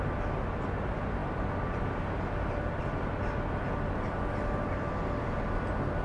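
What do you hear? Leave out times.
Steady low drone of the moored ferry's machinery running at the berth.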